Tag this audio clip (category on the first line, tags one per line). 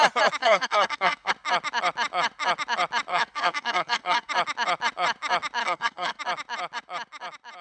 Sound effects > Human sounds and actions
carcajada
laughing
laughter
risa